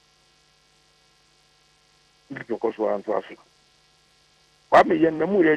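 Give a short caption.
Steady electrical mains hum with a buzzy row of even overtones, running under short stretches of a voice that is cut off in the highs like speech over a telephone line.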